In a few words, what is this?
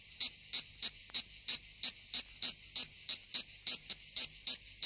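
cricket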